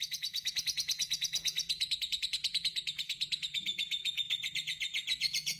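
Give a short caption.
Fischer's lovebird singing its long 'ngekek' chatter: a fast, unbroken string of sharp, shrill chirps.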